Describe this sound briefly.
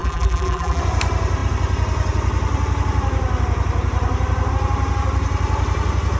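Honda Pioneer UTV engine idling while its electric winch whines under heavy load, pulling on a cherry tree stump.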